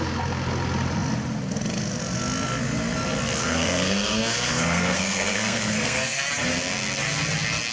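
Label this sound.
diesel engine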